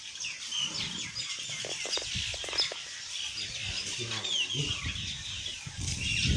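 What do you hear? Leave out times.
Chickens clucking and many small birds chirping, with a few scattered soft knocks.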